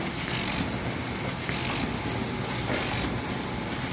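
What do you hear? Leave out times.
Moll Flexcut in-line die-cutting and stripping machine running at production speed, a loud, steady mechanical clatter and hum as printed carton sheets feed through.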